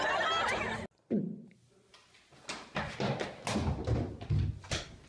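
Brief crowd chatter that cuts off abruptly about half a second in. Later comes a run of sharp, irregular clicks and knocks, a few a second, in a small room.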